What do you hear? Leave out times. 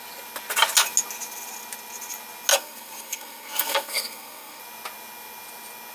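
Wooden drawer parts being taken apart and handled on a workbench for glue-up.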